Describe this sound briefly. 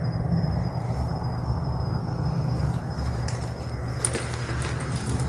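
A faint, steady high-pitched insect trill over a low room hum.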